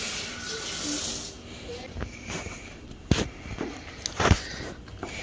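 A Shih Tzu eating small pieces of chicken liver off a plastic plate: faint eating sounds with a few sharp clicks, the two loudest in the second half.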